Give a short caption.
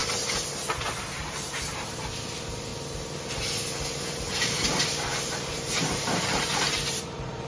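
Compressed air hissing from a handheld pneumatic tool on an air hose, worked over bare sheet metal.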